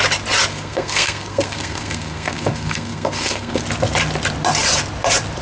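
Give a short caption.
A metal spoon stirring and scraping a thick flour-and-water dough in a stainless steel bowl.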